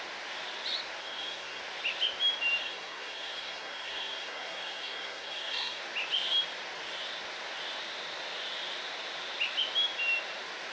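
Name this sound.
bird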